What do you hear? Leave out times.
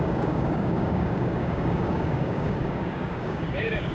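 Steady road and engine noise of a car driving at highway speed, heard from inside the cabin.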